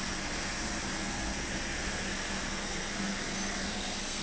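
Scania OmniCity single-deck-chassis double-decker bus idling while standing at a stop: a steady engine hum with a constant low drone, heard from inside the upper deck.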